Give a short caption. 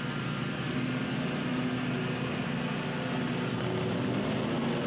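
Two Scag zero-turn riding mowers running at mowing speed, a steady engine hum whose pitch shifts a little as they turn and move about the lawn.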